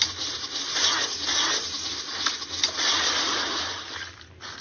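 Soft rustling with scattered light taps as a kitten paws at a smartphone held in a person's hands, over a low steady hum; it fades out near the end.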